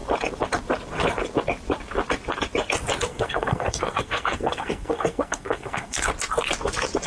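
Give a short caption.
Close-miked biting and chewing of deep-fried wheat gluten skewers: a dense run of crisp crunches and crackles as the crust breaks. The gluten was fried a little too long, which makes it extra crunchy.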